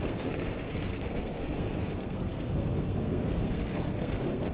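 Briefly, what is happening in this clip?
Mountain bike riding fast down a dirt and gravel trail: tyre rumble and wind on the microphone.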